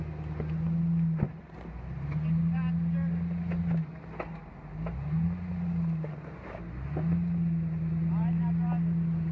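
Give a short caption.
Jeep Grand Cherokee engine working under load as the 4x4 crawls up a steep rocky climb.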